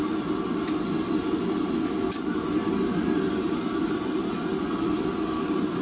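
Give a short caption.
A gas forge burner runs steadily underneath sharp metal clinks and taps as forge-heated rebar is twisted.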